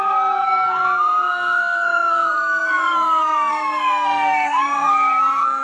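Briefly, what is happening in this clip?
Fire engine siren wailing in repeated sweeps, each a quick rise and a long fall, growing louder as the engine approaches.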